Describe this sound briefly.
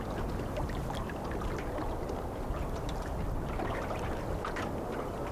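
Choppy sea water lapping and splashing against a small boat, over a steady low rumble.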